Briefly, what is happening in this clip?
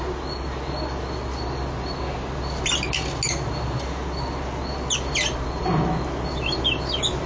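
Fischer's lovebirds chirping.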